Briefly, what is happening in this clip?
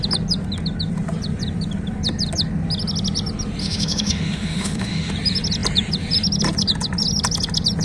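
Domestic chicken chicks peeping: runs of short, high-pitched chirps in quick succession, over a steady low hum and a few sharp clicks.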